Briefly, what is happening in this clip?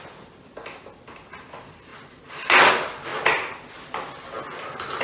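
Plastic Scalextric track sections being pushed together and shifted on a wooden floor: a run of scattered knocks, clicks and scrapes.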